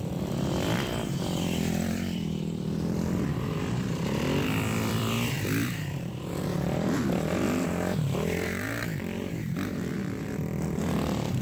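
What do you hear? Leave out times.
Several dirt bike engines revving and accelerating past one after another, often overlapping, their pitch climbing and dropping with each throttle change and gear shift.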